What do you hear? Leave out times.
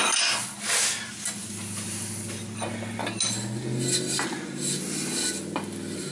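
Metal clanks and clicks as a driveshaft and new U-joint are handled and worked in a steel bench vise to seat the bearing caps for their clips. The knocks are scattered.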